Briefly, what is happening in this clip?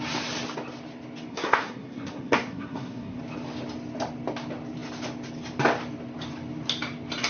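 Flat-pack table parts clattering and clinking as they are pulled out of a large cardboard box, with irregular knocks and bits of cardboard and styrofoam scraping and rustling between them.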